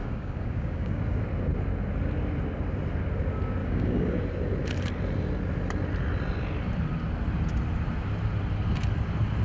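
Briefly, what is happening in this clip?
Outdoor ambience: a steady low rumble of vehicle engines, with a few short sharp knocks scattered through it.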